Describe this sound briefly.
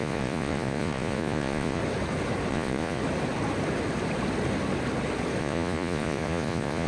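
River water flowing steadily: an even, constant rush with no breaks or changes.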